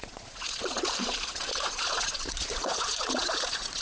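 Hooked crucian carp splashing and thrashing at the water surface as it is played in on a float rod, with irregular sloshes and gurgles that start about a second in and grow louder.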